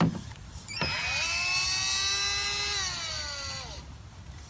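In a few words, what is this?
toy drill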